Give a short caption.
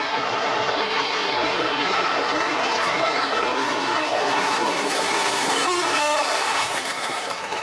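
Locomotive horn sounding one long multi-tone blast as the express approaches.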